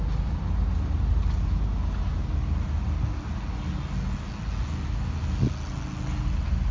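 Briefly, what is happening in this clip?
A steady low mechanical rumble with a faint hum, with a few light clicks.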